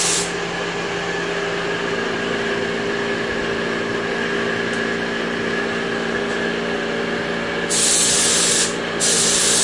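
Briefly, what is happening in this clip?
Air-fed gravity-cup paint spray gun hissing as it sprays paint onto a car body panel.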